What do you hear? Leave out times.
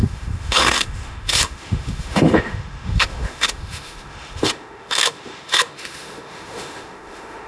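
Steel brick trowel working mortar: scraping and spreading it on bricks.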